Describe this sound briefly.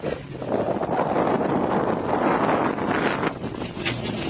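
Rally-raid SUV driving hard across a dirt field.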